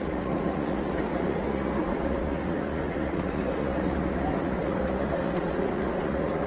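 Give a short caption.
Model electric multiple-unit train running along a miniature layout's track: a steady hum and rumble with faint steady tones.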